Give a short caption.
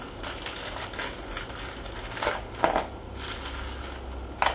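Thin clear plastic bag crinkling and rustling as a small servo is unwrapped from it.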